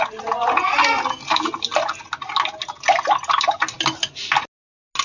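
Metal spoon stirring a thin custard-powder paste in a bowl, giving quick irregular clicks and scrapes against the bowl with wet stirring sounds. This is the mixing that works the custard powder into a smooth, lump-free slurry.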